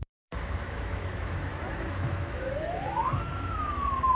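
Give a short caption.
A siren wailing over steady road and wind noise.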